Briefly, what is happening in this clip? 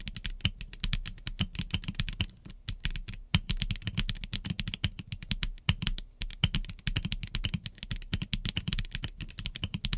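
Continuous fast typing on a stock Kit Adam R2 Lego-brick mechanical keyboard with sound dampening, S² linear switches and OEM-profile PBT keycaps: a steady stream of key presses and clacks.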